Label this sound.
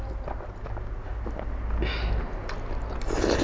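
noodle slurping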